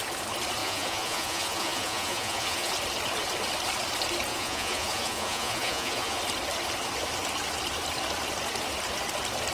Pyramide du Louvre Paris
Pyramide du Louvre
pointe du bassin
Paris, France, 18 May 2010, 15:01